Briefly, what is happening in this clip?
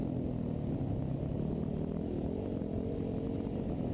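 Dirt bike engine running under the rider while riding on sand, the revs rising and falling with the throttle.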